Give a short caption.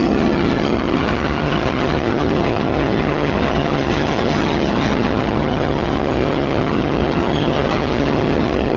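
Freight cars of a long mixed freight train rolling past close by: steady noise of steel wheels running on the rails.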